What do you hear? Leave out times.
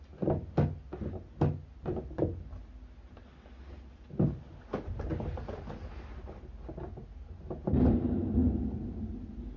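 Plastic pet-door flap set in a cardboard box clacking and knocking as a cat is pushed through it, a run of short sharp clicks in quick clusters.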